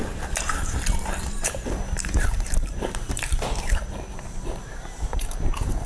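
Close-miked eating sounds: wet mouth clicks and chewing, then a bite into a flaky sesame-topped pastry near the end.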